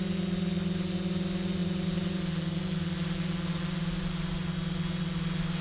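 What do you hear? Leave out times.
Quadcopter's electric motors and propellers as picked up by the GoPro riding on it: a loud, steady hum with a whine over it.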